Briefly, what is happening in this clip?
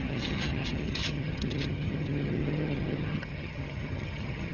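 Wind buffeting the microphone and water rushing past the hulls of a Hobie 18 catamaran sailing fast, a steady low rumbling noise.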